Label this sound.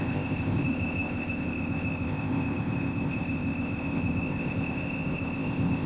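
washing machine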